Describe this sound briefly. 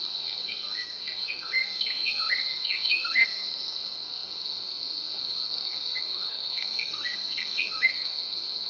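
Steady high-pitched insect drone.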